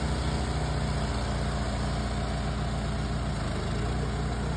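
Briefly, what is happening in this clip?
Farm machinery engines running steadily: a John Deere tractor's diesel and the engine of a Tube-Line in-line bale wrapper.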